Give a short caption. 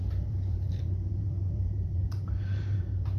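Steady low hum under a pause in talk.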